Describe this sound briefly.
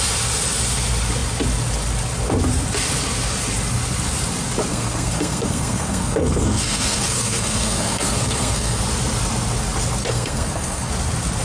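Toast fillings sizzling on a street stall's flat griddle.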